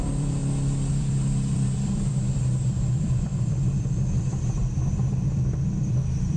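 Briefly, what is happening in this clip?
Car engine running loud.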